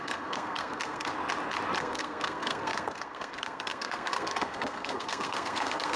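Shod hooves of trotting harness horses clattering fast and evenly on tarmac, over a steady rumble of road traffic.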